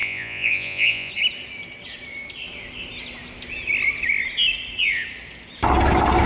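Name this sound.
engine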